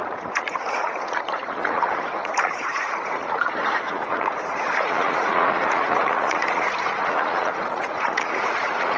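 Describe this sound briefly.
Kayak on turbulent tidal water: water rushing, splashing and gurgling against the hull, with paddle splashes.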